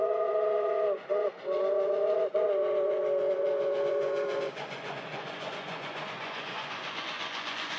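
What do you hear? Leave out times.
Steam whistle of 2-8-0 steam locomotive No. 734: a chime chord of several close tones, blown in two long blasts, a quick short one and a final long blast, the pattern of a grade-crossing signal.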